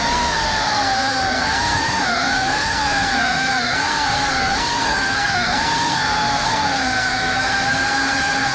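GEPRC Cinelog 35 cinewhoop's motors and ducted propellers whining in flight, the pitch wavering up and down with throttle changes through the middle and holding steadier near the end.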